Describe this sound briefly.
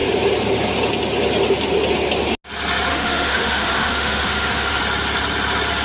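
Eicher 548 tractor's three-cylinder diesel engine running steadily under load, driving a belt-driven threshing machine.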